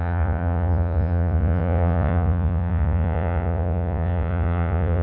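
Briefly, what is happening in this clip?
Qantas Freight Boeing 737-300 freighter on final approach for landing, its CFM56 jet engines running in a steady, continuous rush as it passes.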